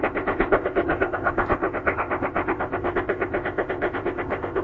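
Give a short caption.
Steam locomotive 3801, a 4-6-2 Pacific, working steam with an empty carriage train.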